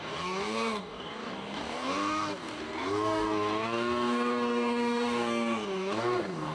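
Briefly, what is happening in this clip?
RC model Corvus Racer 540 aerobatic plane, its motor and propeller running hard and rising and falling in pitch over and over, with quick swooping dips.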